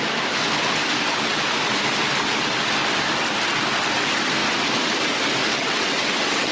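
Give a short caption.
Steady rush of flowing water from a rocky stream, even and unbroken throughout.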